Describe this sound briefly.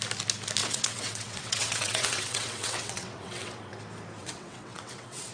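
Clear plastic sleeve crinkling and paper scraps rustling as a bundle of scrapbooking papers is pulled out of the bag and handled.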